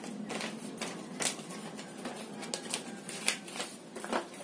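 Folded paper manual rustling and crackling as it is handled and moved, a run of irregular light crackles with a few sharper ones.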